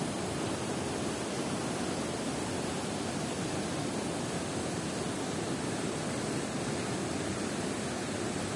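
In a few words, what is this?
river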